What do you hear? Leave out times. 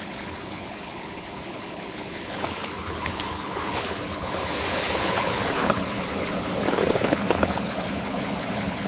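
Subaru Forester's 2.0-litre flat-four boxer engine idling steadily.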